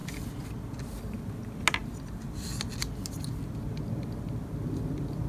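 Small tripod handled in the hands, giving scattered light clicks and a brief rustle as it comes out of its fabric sleeve. There is one sharp click about one and a half seconds in, then a quick cluster of clicks.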